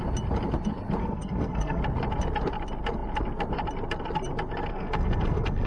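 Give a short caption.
Hunslet-built steam locomotive Y542 rolling slowly over track and pointwork.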